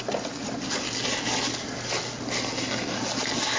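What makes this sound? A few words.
paper towel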